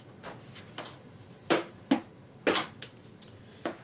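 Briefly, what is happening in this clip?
Small hard objects being handled: scattered light clicks and taps.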